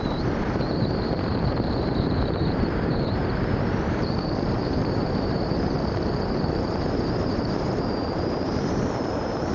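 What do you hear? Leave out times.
Motor and propeller of an FPV model aircraft heard through its on-board camera: a high whine that drifts up and down in pitch with the throttle, over a heavy rush of wind noise.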